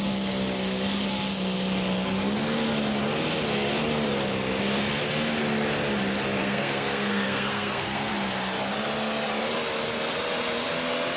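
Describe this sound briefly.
Turbocharged diesel engine of a pulling tractor run flat out while it drags the weight-transfer sled, its note wavering under load, with a high turbo whistle that slowly climbs.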